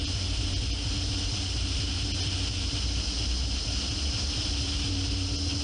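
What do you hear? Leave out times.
Wind rushing over a hood-mounted camera together with the steady drone of an SUV driving fast across beach sand.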